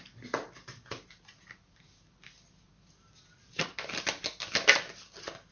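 Tarot cards being handled: a few light clicks of cards against the deck, a short pause, then a quicker run of crisp card clicks as a card is drawn from the deck and laid on the cloth-covered table.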